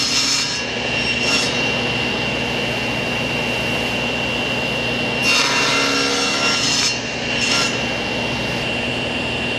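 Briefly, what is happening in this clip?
SawStop cabinet table saw running with a steady whine.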